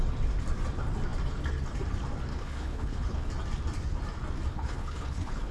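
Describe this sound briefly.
Distilled water pouring steadily from a plastic gallon jug into a plastic utility jug, filling it to mix a water-based racing coolant.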